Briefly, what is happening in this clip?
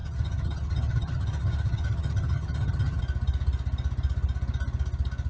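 Tractor engine idling with a steady, rapid firing beat.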